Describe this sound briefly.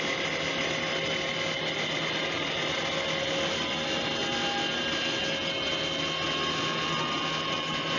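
Tianjiao automatic CNC wood lathe turning a wooden sofa leg. The machine runs steadily with several held whining tones over the rough noise of the cutter shaving the spinning wood.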